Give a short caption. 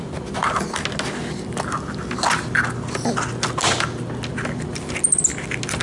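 Irregular light clicks and taps of a small plastic Play-Doh tub and its cap being handled and knocked against a plastic drawing board by a capuchin monkey trying to fit the cap on, with a few short high squeaks.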